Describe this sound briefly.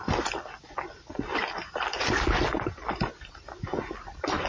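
Hiker's footsteps crunching on loose stones and dry fallen leaves along a rocky forest trail, at an uneven walking pace.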